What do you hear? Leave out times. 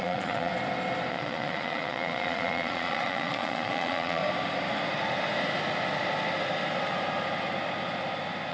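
John Deere 8RX four-track tractor driving past while pulling a planter: steady engine and track noise with a steady hum.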